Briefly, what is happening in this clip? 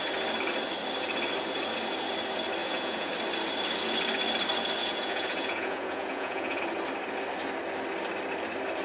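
Raglan 5-inch metalworking lathe running under power, a steady mechanical noise from its drive and gear train.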